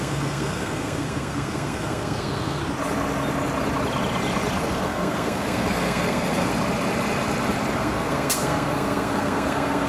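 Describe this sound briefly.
Heavy lorry's diesel engine running steadily, a low even hum.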